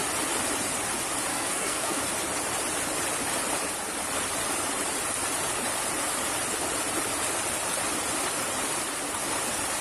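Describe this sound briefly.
Steady rushing of a fast, swollen small river spilling over rocks in a short cascade.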